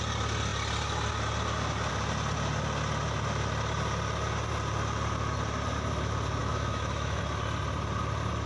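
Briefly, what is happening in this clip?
Swaraj 855 FE tractor's three-cylinder diesel engine running steadily under load while driving a Shaktiman rotavator through wet mud.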